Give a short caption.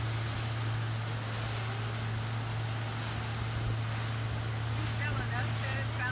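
Motorboat engine running steadily at towing speed, a constant low hum, with wind on the microphone and the rush of the boat's wake.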